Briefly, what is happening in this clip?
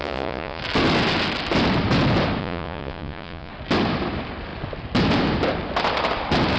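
Aerial fireworks bursting one after another with barely a pause, many bangs overlapping.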